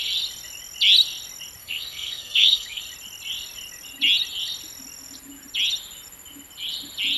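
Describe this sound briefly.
Evening wildlife chorus.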